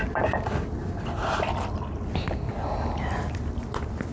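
Light clinks and taps of steel plates, bowls and spoons during a meal, with a sharp click about four seconds in.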